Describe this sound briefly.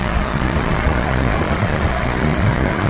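Heavy construction machinery running, a steady low rumble with irregular swells, with wind buffeting the microphone.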